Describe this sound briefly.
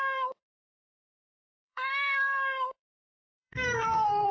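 Cat meowing.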